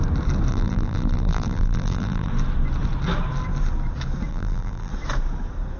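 Car driving on a wet road, heard from inside the cabin: steady engine and tyre rumble, with a short click about every two seconds.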